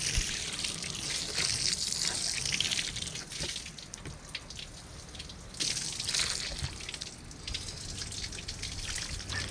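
Water running and trickling with some splashing, swelling and fading over the seconds, with a few scattered small knocks from handling on the table.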